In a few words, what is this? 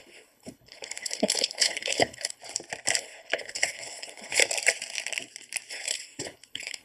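foil wrapper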